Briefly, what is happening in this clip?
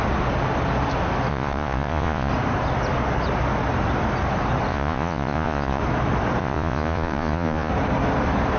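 Boeing 787's jet engines at idle thrust as it taxis, a steady, even rumble with a faint hum.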